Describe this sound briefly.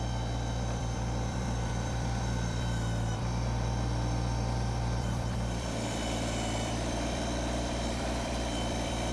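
Kubota BX25D subcompact tractor's three-cylinder diesel engine running steadily while its backhoe digs.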